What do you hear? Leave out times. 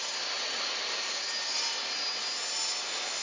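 A few light knocks of wood being handled.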